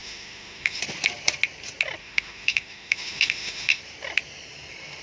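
Indian ringneck parakeets giving a quick, irregular run of about fifteen short, sharp clicks, bunched between a half and four seconds in, over a steady high hiss.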